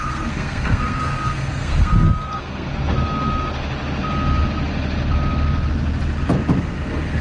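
Forklift backing up: its reversing alarm beeps steadily, about once a second, over the low running of its engine. Two dull thumps come about two and six and a half seconds in.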